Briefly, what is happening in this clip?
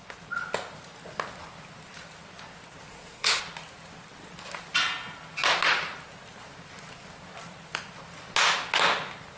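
Wood logs burning in an open fireplace, crackling and popping irregularly over a low hiss.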